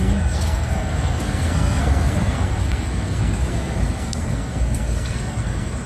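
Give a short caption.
A steady, uneven low rumble of wind buffeting the phone's microphone on an open beach.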